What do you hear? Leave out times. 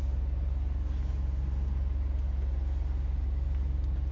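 Scania truck's diesel engine droning steadily inside the cab while the truck is driven at an even speed.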